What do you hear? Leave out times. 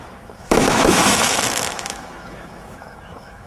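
Cutting Edge 'Magic' consumer firework cake firing.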